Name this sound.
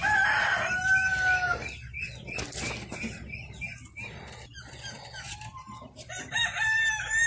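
chicken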